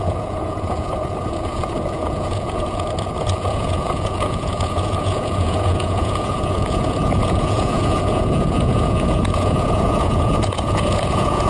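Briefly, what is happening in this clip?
Mountain bike descending a dirt and gravel track, heard from an action camera mounted on the rider or bike: a steady rush of wind and tyre rumble on gravel, with a few sharp knocks from the bike over bumps.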